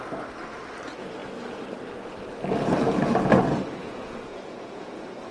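Chicken pieces with pickled vegetables and olives simmering and sizzling in a sauté pan, stirred with wooden spoons. The noise grows louder for about a second near the middle.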